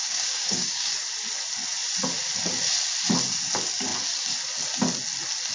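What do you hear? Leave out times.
Diced bell peppers and onion sizzling in a frying pan while being stirred, with a steady hiss and the spatula knocking and scraping against the pan now and then.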